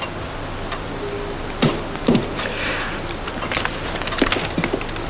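Small knocks and clicks of things being handled on a desk, two sharper knocks about one and a half seconds in, a soft rustle just after, and a few more light clicks later, over quiet room tone.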